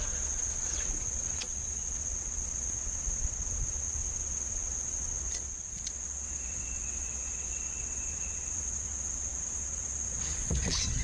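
Steady high-pitched drone of insects in the riverside trees, over a low rumble of wind on the microphone. A few sharp clicks of handling are scattered through it, with a louder knock and rustle near the end.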